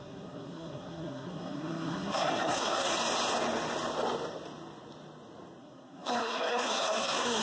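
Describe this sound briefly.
Volkswagen Gol car engine being started.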